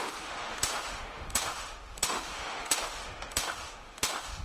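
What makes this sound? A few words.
pistol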